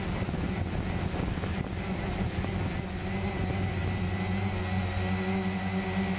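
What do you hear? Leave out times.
Cheerson CX-20 quadcopter's four brushless motors and propellers whining steadily, heard from the camera mounted on the drone itself.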